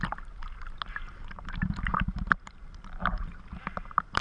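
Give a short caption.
Seawater sloshing and splashing over a waterproof action camera held at the surface, with a handful of sudden sharp splashes from waves and swimmers.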